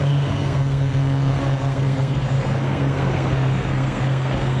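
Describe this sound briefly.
DJI quadcopter's electric motors and propellers humming steadily close to the microphone, with a steady hiss. The hum shifts slightly in pitch a couple of times as the quadcopter manoeuvres.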